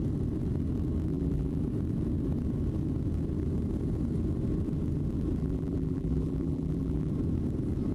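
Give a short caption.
Steady, deep cabin noise of a Boeing 737-800 in flight: its CFM56-7B jet engines and the rushing airflow, heard from inside the cabin at a seat over the wing.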